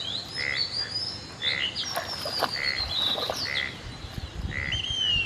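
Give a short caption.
Frogs and birds calling around a flooded paddy field.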